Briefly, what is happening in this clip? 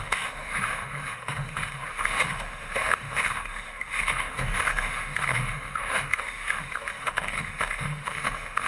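Water rushing and splashing along the hull of a Laser sailing dinghy driving fast through chop, mixed with wind on the microphone.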